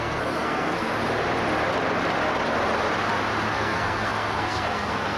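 Harbour ambience at night: a steady low hum under a broad wash of rumbling noise like distant traffic, swelling a little about one and a half seconds in.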